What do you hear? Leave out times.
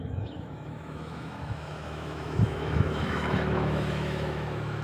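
A motor vehicle passing by.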